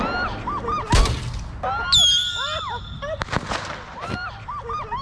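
Fireworks going off: a loud bang at the start and another just under a second in, a high whistle that drops and then holds about two seconds in, and a sharp crack a second later. Many short rising-and-falling tones run throughout.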